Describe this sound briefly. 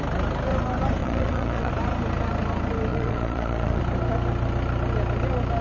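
Mahindra 575 DI tractor's four-cylinder diesel engine running steadily as the tractor drives along.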